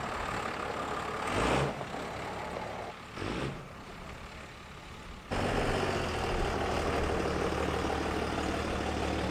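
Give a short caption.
A 12-valve Cummins inline-six diesel pickup pulls away.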